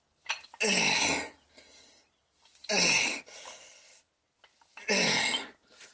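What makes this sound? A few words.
breathing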